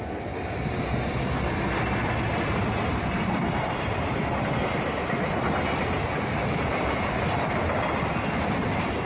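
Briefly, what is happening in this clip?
A JR Freight EF210 electric locomotive and its container wagons pass at speed, the wheels clacking over rail joints under a loud rolling rumble.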